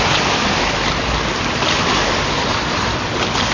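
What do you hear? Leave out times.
Outdoor wind blowing on the microphone: a steady rush with low rumbling gusts and a few faint clicks.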